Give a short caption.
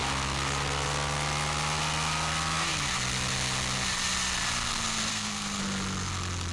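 Onboard sound of a motorcycle at speed on a race track: the engine climbs in revs and drops sharply at each upshift, holds steady at high revs.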